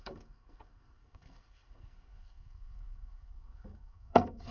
Sound effects > Vehicles
Ford 115 T350 - Hood opening (and stucked open)
115, 2003, 2025, A2WS, August, Ford, Ford-Transit, FR-AV2, Mono, Old, Single-mic-mono, T350, Tascam, Van, Vehicle